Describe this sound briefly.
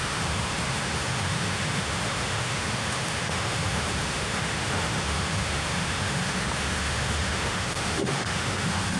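Steady, even hiss like rain.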